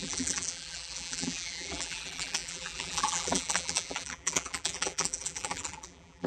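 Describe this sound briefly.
K'nex ball machine running.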